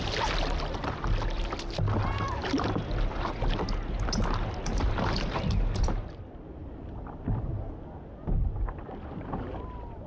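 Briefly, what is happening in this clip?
Stand-up paddleboard paddle strokes dipping and pulling through sea water, with irregular splashes and wind rumbling on the microphone.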